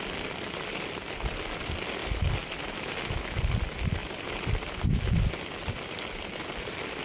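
Rain falling steadily, with scattered heavier drops landing as low, irregular thuds, the loudest about four and a half seconds in.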